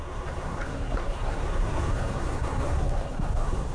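Semi truck's diesel engine and road noise heard inside the cab while driving slowly, a steady low rumble that grows louder over the first two seconds. Faint light ticks, about three a second, sound in the first second.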